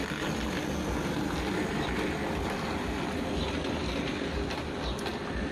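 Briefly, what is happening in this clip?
00 gauge model diesel shunter running along the track hauling its wagons: a steady rattling rumble with faint scattered clicks of the wheels on the rails.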